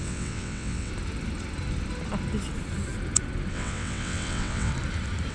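Traffic noise from cars and a bus idling in a stopped traffic jam: a steady low rumble, with a single sharp click about three seconds in.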